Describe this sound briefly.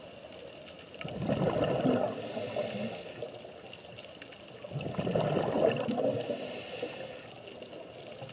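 Underwater sound of a scuba diver breathing through a regulator.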